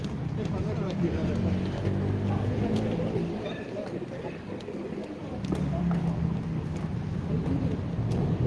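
Indistinct voices of people talking, with footsteps on stone stairs and floor in a pedestrian subway underpass.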